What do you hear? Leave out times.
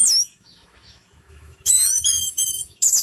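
Caged orange-headed thrush (anis merah) singing in the 'teler' style: bursts of rapid, high, sliding whistled notes separated by pauses.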